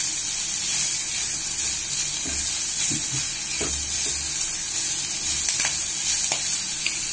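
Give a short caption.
Chopped onions and curry leaves sizzling in hot oil in a clay pot while being stirred, with a silicone spatula scraping and knocking against the pot now and then.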